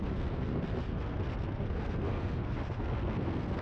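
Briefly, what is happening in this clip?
Wind buffeting a roof-mounted camera's microphone on a moving car, over steady road noise: a loud, unbroken low rumble.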